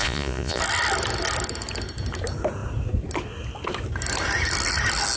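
Spinning reel being cranked to wind in line, its gears giving a fast run of ticks, over a low rumble.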